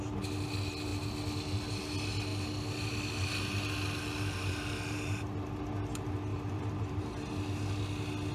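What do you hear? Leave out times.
Wood lathe motor running with a steady hum while hand-held turning chisels cut a small drawer knob spinning in a chuck.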